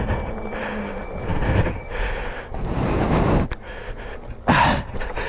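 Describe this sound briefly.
Heybike Mars e-bike's 20-inch fat tyres rolling over gravel, with wind rush on a helmet-mounted microphone and the rider's heavy breathing.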